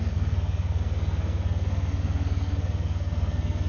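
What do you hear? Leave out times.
A combustion engine running steadily at a constant low speed, with no revving.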